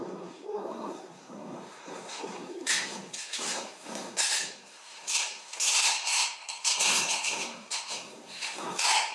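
Malinois puppy growling and whining while it bites and tugs a rag. Loud scuffling and scraping noises come in from about two and a half seconds in.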